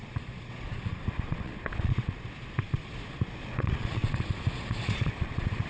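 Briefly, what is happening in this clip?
Windsurf board skimming over choppy water: irregular slapping and splashing of the hull on the chop, over a low rumble of wind on the GoPro's microphone.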